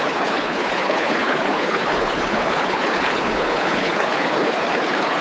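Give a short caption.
River water flowing steadily, an even, unbroken rush.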